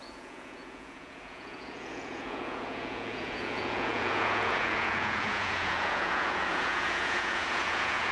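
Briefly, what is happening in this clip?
High Speed Train with Class 43 diesel power cars approaching at line speed.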